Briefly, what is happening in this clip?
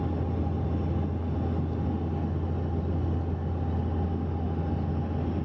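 Steady cabin drone of an airplane in flight heard from beside a window.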